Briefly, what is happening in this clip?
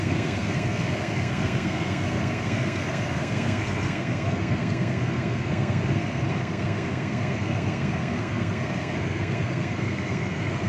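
Blended spice paste bubbling and sizzling in hot oil in a wok, over the steady whir of a kitchen cooker-hood fan.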